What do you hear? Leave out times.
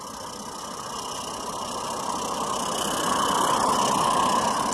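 Small 32 mm gauge live-steam locomotive hauling skip wagons runs close past.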